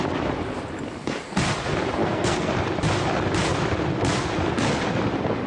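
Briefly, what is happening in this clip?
Aerial firework shells bursting in a dense barrage: booms and crackling overlapping almost without pause.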